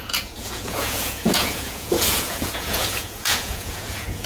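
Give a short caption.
Handling of a single-shot break-action .357 Magnum gun being loaded: a few sharp metallic clicks as the cartridge is chambered and the action closed.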